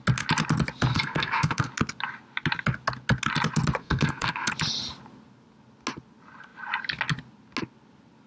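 Typing on a computer keyboard: quick runs of keystrokes for about six seconds, then a few scattered clicks and keystrokes, the last about seven and a half seconds in.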